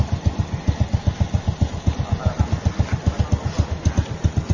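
A small engine idling, a steady low putter of about ten beats a second, with one sharp click just after the start.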